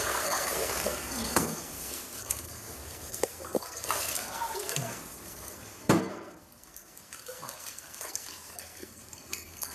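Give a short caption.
Muddy floodwater sloshing and splashing inside a flooded room as someone wades through it.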